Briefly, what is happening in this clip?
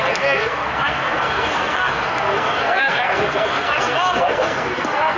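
Distant, overlapping shouts and calls of players across an Australian rules football ground, over steady outdoor background noise.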